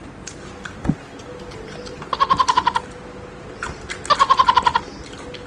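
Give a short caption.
An animal bleating, like a goat or sheep.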